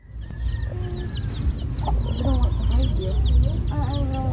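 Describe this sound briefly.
Chicks peeping.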